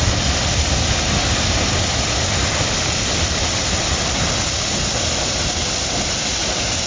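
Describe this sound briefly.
Crushed-stone ballast pouring steadily from the doors of moving ballast hopper wagons onto the track bed, a continuous rush of falling gravel, with the wagons rolling past.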